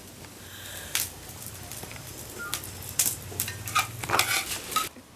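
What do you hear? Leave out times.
Ceramic bowls, a metal pot and utensils clinking and knocking as food is handled at a wood-fired hearth.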